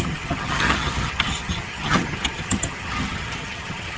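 Scattered light clicks and taps at an irregular pace over a faint background hiss.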